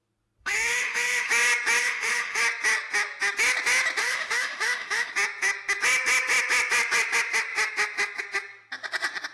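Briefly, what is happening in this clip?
Buck Gardner Double Cross short-barrel, double-reed duck call blown in quick runs of mallard-hen quacks. It is loud.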